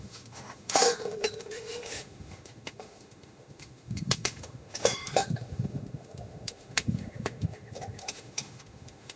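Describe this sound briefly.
Campfire of small sticks crackling with scattered snaps under a hanging cooking pot. Several times the pot's metal lid clinks and clanks with a brief ring as it is handled with a metal hook.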